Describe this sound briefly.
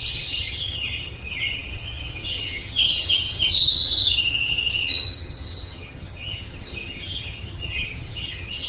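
Forest birdsong from a cat TV nature video on a television: several small birds chirping and singing in short, overlapping phrases, faint overall.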